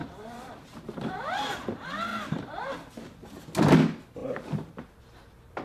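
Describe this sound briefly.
The plastic wheel of a ride-on toy being wedged under the toy's frame: a few squeaks of plastic and rubber rubbing together.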